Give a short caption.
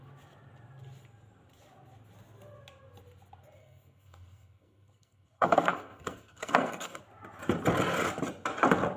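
Headphone packaging being handled.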